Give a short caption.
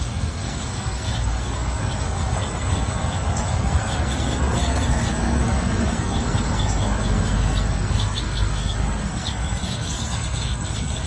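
Outdoor garden ambience.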